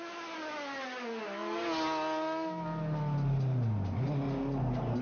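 Racing car engines at high revs, their pitch climbing and dropping with gear changes. A deeper engine note comes in just before the middle and dips sharply about four seconds in before picking up again.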